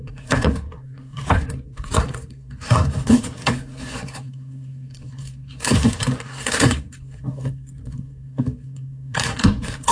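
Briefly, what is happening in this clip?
Kitchen work.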